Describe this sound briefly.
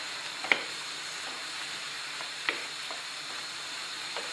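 Pieces of wild boar cooking in red wine in a frying pan, sizzling steadily, while a wooden spoon stirs them and clicks and knocks against the pan.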